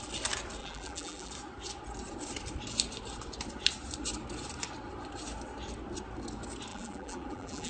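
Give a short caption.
Paper crinkling and crackling in many small irregular snaps as a spiral-cut strip of paper is rolled up tightly between the fingers, over a faint steady hum.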